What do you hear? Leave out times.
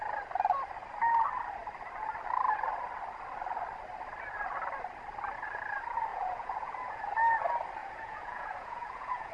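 A large flock of sandhill cranes calling.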